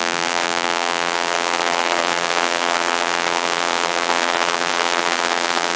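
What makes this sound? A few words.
stream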